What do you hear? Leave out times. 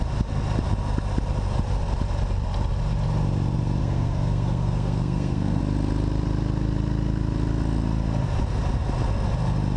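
V-twin motorcycle engine heard from the rider's seat.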